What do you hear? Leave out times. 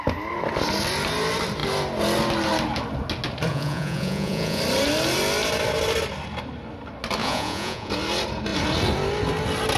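Drift cars sliding at high rpm, engines revving up and down with tyres squealing and skidding. The sound changes abruptly a few times as one run cuts to another.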